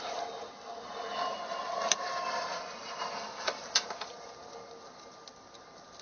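Small metal parts of an old aircraft compass detector head being handled and worked with pliers: scraping and rubbing in the first half, and a few light, sharp metallic clicks, the loudest a little under two seconds in.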